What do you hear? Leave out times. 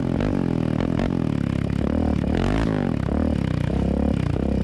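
Yamaha Raptor 700R ATV's single-cylinder engine, fitted with an aftermarket exhaust, running loud under way on a dirt trail, its revs rising and falling with the throttle. Short knocks and clatter come through as the quad rides over bumps.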